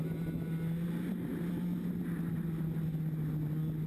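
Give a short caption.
Onboard sound of a two-stroke racing kart engine driven hard around a circuit, its pitch falling as the kart slows into corners and climbing again under acceleration, several times over.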